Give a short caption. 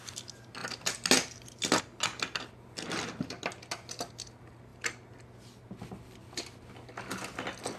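Toy trains, trucks and track pieces being handled and knocked against each other on a train table: irregular clicks and clatter of small hard plastic and metal pieces, some sharp knocks standing out, over a faint low hum.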